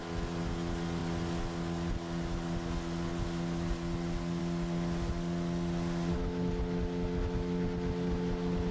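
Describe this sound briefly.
9.9 hp outboard motor running at a steady speed with a boat under way, over a steady hiss.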